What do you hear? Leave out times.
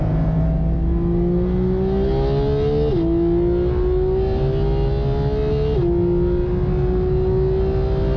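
Porsche 991.2 GT3's naturally aspirated 4.0-litre flat-six at full throttle, heard from inside the cabin. It climbs in pitch through the gears.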